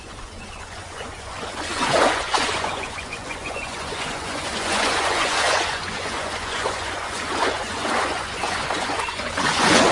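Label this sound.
water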